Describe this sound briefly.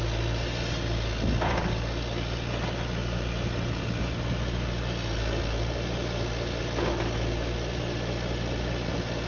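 Radio-controlled excavator running with a steady low mechanical hum while it digs and loads. A few sharp knocks come through.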